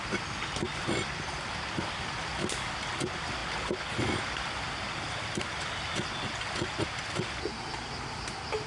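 Knife blade chopping red chilies against a wooden cutting board: irregular sharp knocks, about one every half second to second, over a steady background hiss.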